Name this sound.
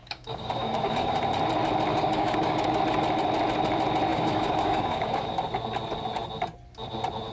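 sewing machine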